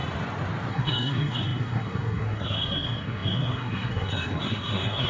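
Steady street traffic noise from passing vehicles, with short high-pitched tones that come and go every second or so above it.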